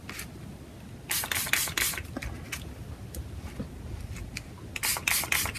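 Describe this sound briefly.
Small pump-action mist spray bottle of homemade food-colouring ink, pumped in quick succession.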